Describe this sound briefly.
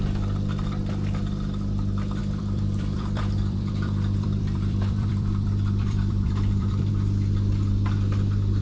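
Aquarium pump humming steadily over the trickle and bubbling of tank water.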